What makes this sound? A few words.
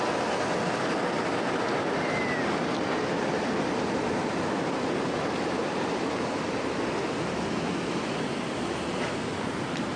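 ambient noise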